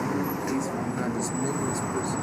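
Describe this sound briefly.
Steady street traffic noise from passing cars.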